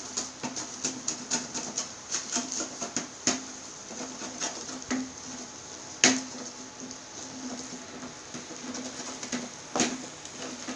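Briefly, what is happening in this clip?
Eggs frying in a metal pan.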